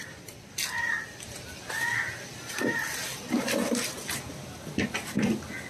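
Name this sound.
crow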